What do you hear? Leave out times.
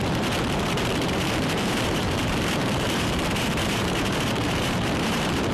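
Wind buffeting the microphone of a bicycle-mounted camera while riding at speed: a loud, steady rush of noise.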